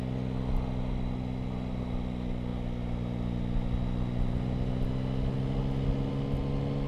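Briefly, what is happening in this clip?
Yamaha Tracer 9 GT's three-cylinder engine running as the motorcycle is ridden, with wind rush on the microphone.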